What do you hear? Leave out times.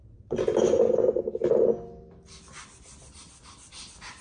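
Metal dental hand instruments scraping and knocking against the gypsum and plastic of a dental practice model.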